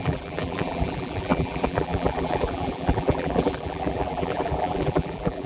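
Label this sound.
train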